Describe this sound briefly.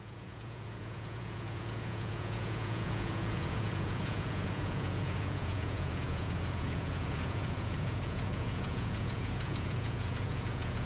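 A 100-horsepower Frick sawmill running, its power unit driving the big circular head saw through the belts.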